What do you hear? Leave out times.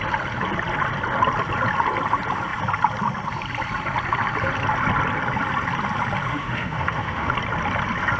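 Underwater sound through a dive camera's housing.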